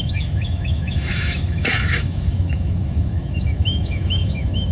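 Outdoor ambience of insects droning steadily at a high pitch, with a small songbird singing a quick series of short chirps at the start and again about three and a half seconds in. A single sharp click sounds just before one and a half seconds in, over a low rumble.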